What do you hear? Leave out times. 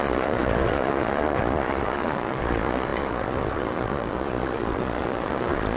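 Steady wash of ocean waves, with wind.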